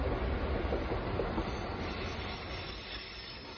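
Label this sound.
freight train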